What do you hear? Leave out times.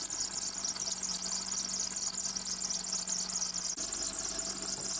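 Car's wet alternator drive belt squealing loudly and steadily on its pulleys with the engine running, a high-pitched squeal over a low engine hum; the squeal is caused by water on the belt.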